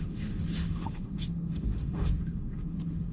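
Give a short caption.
Fishing reel and rod handling noises as a hooked fish is reeled in.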